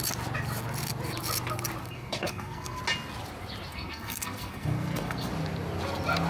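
Kitchen scissors snipping through the tough skin and fins of leather jacket fish: several sharp cuts, the loudest a little under three seconds in, over a steady low hum.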